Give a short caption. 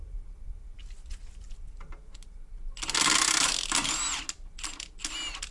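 Impact wrench run in three short bursts.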